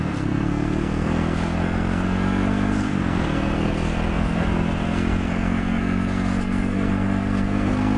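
Trail motorcycle's engine under the rider, pitch climbing as it accelerates, then dropping sharply at a gear change about two and a half seconds in and holding steady at cruising speed, with wind noise underneath.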